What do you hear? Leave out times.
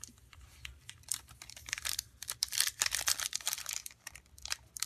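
Foil trading-card pack (Panini Absolute Football) crinkling and tearing as it is ripped open by hand.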